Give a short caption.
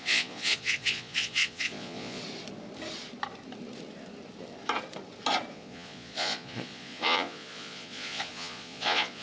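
Food sizzling on a griddle over a Coleman propane camp stove, with a metal spatula scraping against the griddle in runs of quick strokes.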